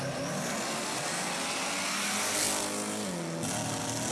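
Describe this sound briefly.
Supercharged drag-racing car engines being revved hard.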